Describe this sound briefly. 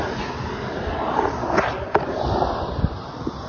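Skateboard wheels rolling on concrete with a steady rough rumble, broken by four sharp clacks spread through.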